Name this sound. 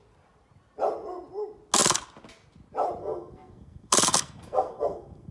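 airsoft gun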